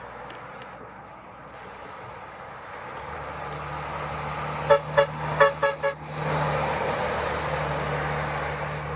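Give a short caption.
A vehicle horn gives one short toot.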